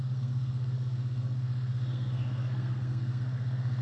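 A steady low motor hum that holds one pitch.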